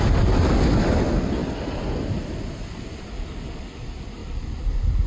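Small waves breaking and washing up onto a sandy beach. The surf is loudest at first and fades over a few seconds, then the next wave builds near the end.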